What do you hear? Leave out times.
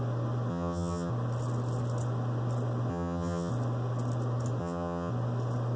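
Böker straight razor scraping through lathered stubble on the upper lip in short, irregular strokes, over a steady low hum.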